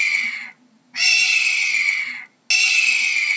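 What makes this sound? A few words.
hawk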